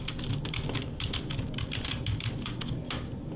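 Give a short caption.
Computer keyboard typing.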